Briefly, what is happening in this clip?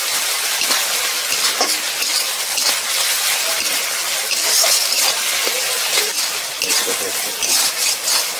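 Onions, tomatoes and freshly added ground spice pastes sizzling in hot mustard oil in a metal karahi. A flat spatula stirs them steadily, scraping and clicking now and then against the pan.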